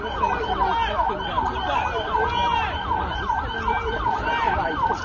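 Emergency vehicle siren in a fast yelp, its pitch sweeping up and down about five times a second.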